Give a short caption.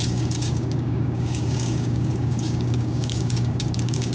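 Kitchen handling noises: pots and utensils clinking, scraping and knocking in two busy stretches, over a steady low hum.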